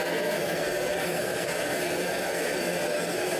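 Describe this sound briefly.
Bernzomatic TS8000 MAPP gas torch burning with a steady hiss, its flame blowing into a small fire-brick forge.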